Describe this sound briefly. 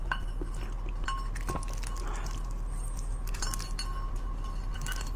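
Close-miked eating of raw crab: chewing and biting the crab meat and roe, with crunching and cracking of shell and leg pieces and occasional clinks against the ceramic plate.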